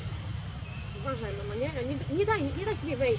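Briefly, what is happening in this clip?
A forest insect chorus droning steadily at a single high pitch, over a steady low rumble.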